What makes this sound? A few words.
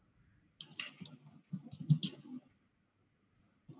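clicking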